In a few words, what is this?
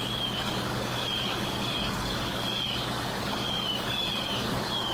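bird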